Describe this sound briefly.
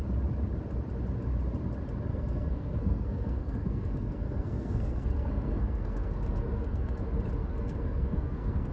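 Steady low road and engine rumble of a car cruising on a highway, heard from inside its cabin.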